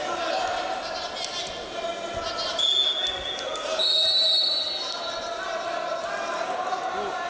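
Arena ambience during a wrestling bout: a steady hum of crowd chatter and calls from coaches, with scattered thuds of wrestlers' feet and bodies on the mat. Two brief high-pitched tones sound about halfway through.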